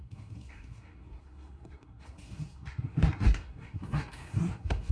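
A Shetland sheepdog's paws scrabbling and thumping on a rug and wooden floor as it spins and runs in circles. The thumps get heavier and come more often from a little past halfway.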